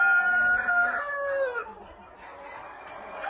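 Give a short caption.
A pen full of Buff Cochin chickens: roosters crowing again and again, the long calls often overlapping one another, over the clucking of the flock.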